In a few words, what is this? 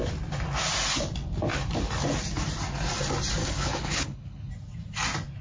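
packaging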